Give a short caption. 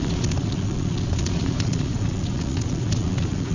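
Pizza rolls faintly sizzling on a baking sheet: a soft hiss with scattered small crackles and pops, over a low steady hum.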